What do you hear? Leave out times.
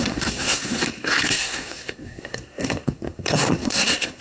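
A sheet of paper being folded by hand on a tabletop: irregular rustling, sliding and crinkling as the folds are made and the creases pressed down, with a few soft thumps.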